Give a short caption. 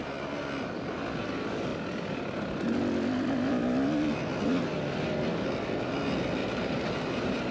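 Motocross dirt bike engine racing under hard throttle, its pitch climbing and dropping over and over as the throttle is opened and closed through the gears.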